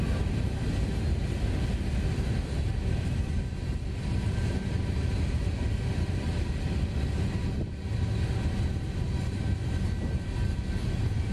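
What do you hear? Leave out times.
BNSF freight train's covered hopper cars rolling past, a loud, steady rumble of steel wheels on the rails.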